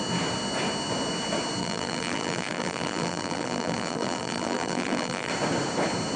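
R42 subway car running on elevated track, heard from inside the car: a steady rumble and rattle with the wheels clicking over rail joints several times.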